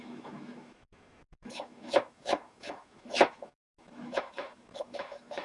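Chef's knife dicing an onion on a wooden chopping board: faint, quick knocks of the blade on the board in two runs of about five or six strokes each, with a short break between.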